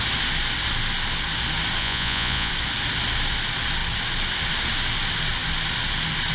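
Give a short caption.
Single-engine Cessna's piston engine and propeller droning steadily in flight, heard from a camera mounted on the outside of the fuselage.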